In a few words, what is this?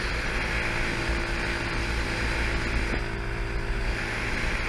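dirt bike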